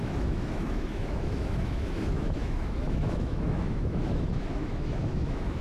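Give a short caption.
Wind buffeting the microphone in gusts over a steady low rumble of skate wheels rolling on tarmac.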